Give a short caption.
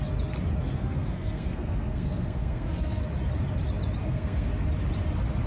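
Small birds chirping in short bursts over a steady low rumble of street ambience, with a faint steady hum underneath.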